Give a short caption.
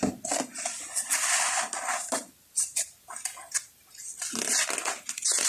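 Paper pages of a picture book rustling and crinkling as they are handled and turned, in a series of faint, irregular rustles.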